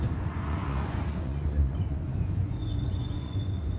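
Steady low engine and road rumble inside a moving bus, heard from a passenger seat. A thin, steady high whine comes in about three seconds in.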